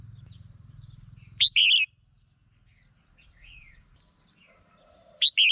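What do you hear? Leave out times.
Red-whiskered bulbul calling.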